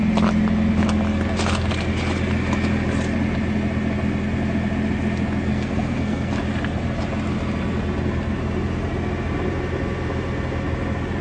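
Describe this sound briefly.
Nissan GT-R's 3.8-litre twin-turbo V6 idling steadily.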